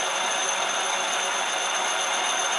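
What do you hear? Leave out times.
Hardin Triad planetary concrete polisher running at steady speed, its 100-grit diamond pads grinding dry across a concrete countertop: a constant high motor whine over loud grinding noise.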